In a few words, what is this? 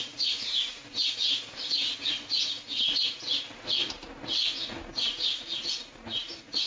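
bird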